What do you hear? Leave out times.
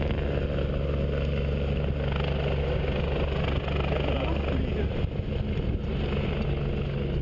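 Medical helicopter running on the snow with its rotor turning: a loud, steady engine drone with several steady pitched tones and no rise in pitch.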